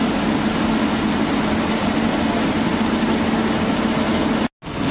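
Bus engine running with a steady low drone and road noise. The sound cuts out completely for a moment near the end.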